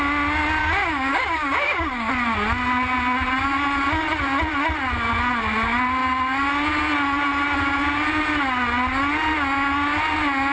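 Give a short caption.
Nitro glow engine of a radio-controlled model boat running hard at high revs, heard close up from on board. Its pitch holds high but dips briefly and climbs back several times.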